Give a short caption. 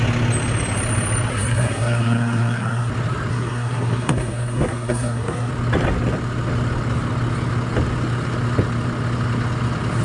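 Diesel garbage truck idling at the curb while its hydraulic cart tipper lifts a wheeled trash cart and shakes it out, with a run of knocks and bangs as the cart is emptied.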